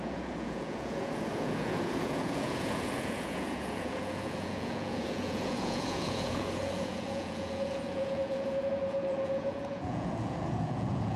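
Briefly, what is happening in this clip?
Tram running on city street track amid street noise.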